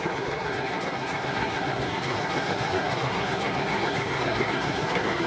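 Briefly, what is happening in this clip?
Recorded sound of a heavy engine idling steadily and loudly, laid over a plastic toy loader.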